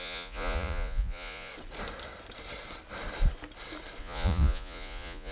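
A man breathing hard in heavy, repeated breaths, winded from a steep uphill mountain-bike climb, with a few short low thumps on the microphone.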